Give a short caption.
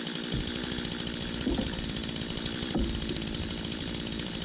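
Two-stroke chainsaw running mostly at idle with a few sharp knocks.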